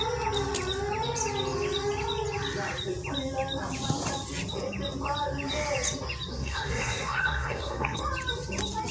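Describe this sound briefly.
Outdoor ambience of chickens clucking and small birds chirping throughout.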